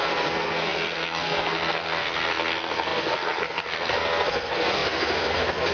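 A helicopter with a two-bladed main rotor hovering and flying low and close, its rotor and engine running steadily with a low rotor beat.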